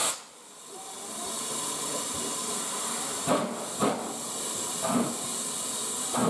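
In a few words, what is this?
steam locomotive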